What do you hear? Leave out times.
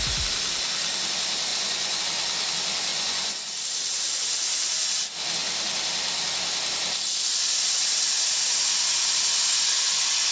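Belt grinder with a steel knife blank pressed against the running abrasive belt, grinding the blade's profile: a steady, loud grinding hiss.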